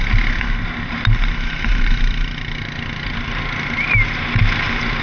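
Skis sliding fast over grass while towed on a rope, a steady rushing rumble broken by several sharp knocks as the skis and camera jolt over bumps.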